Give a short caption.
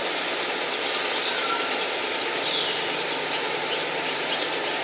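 Steady outdoor background noise, an even hiss.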